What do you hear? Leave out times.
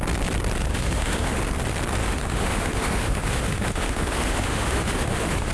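Steady, loud rush of a moving car: road and engine noise mixed with wind buffeting the microphone.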